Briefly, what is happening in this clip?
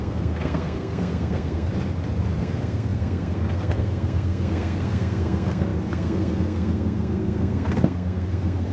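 Twin-outboard centre-console fishing boats running past through choppy water: a low, steady engine drone under wave wash and wind buffeting the microphone, with a few sharp knocks.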